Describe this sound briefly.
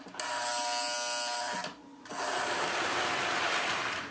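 Lionel 2383 postwar Santa Fe F-3 diesel model locomotive run in short stop-start bursts on O-gauge track.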